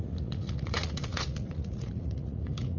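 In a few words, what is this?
plastic wrapper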